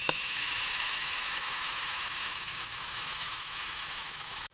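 Pancake batter sizzling as it is poured into a very hot, smoking frying pan, a steady hiss that cuts off abruptly near the end.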